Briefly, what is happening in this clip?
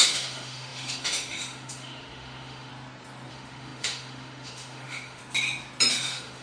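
Spoons clinking and scraping against plates and bowls as people eat.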